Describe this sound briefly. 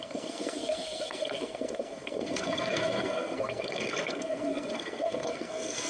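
Scuba diver breathing through a regulator underwater.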